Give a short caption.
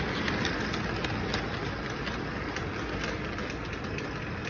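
Toy electric train running along its track close by.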